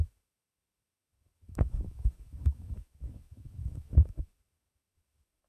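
Irregular low thumping and rubbing in two bursts, the longer one from about one and a half seconds in to about four and a half seconds in, with a few sharper clicks.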